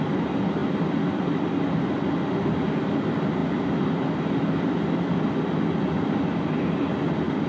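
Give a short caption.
Steady low rumble of a moving vehicle heard from inside its cabin: engine and tyre noise, even and unbroken.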